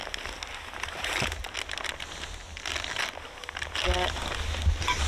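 Plastic bag crinkling and rustling as gear is handled and rummaged through by hand, with scattered small clicks and knocks.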